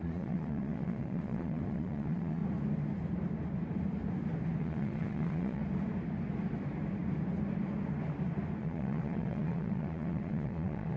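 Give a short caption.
Steady low rumble of an MBTA Red Line subway car running at speed through the tunnel, heard from inside the car: wheels on rails and running gear, with no stops or announcements.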